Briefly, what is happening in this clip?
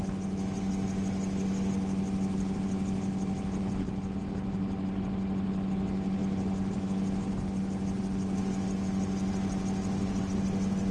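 Gyroplane engine and propeller running steadily in flight, a loud constant drone with rushing air noise.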